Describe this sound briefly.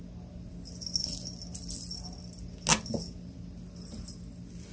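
A Ragdoll kitten's paws knocking and scuffing against a carpeted cat tree: a few short, scattered knocks.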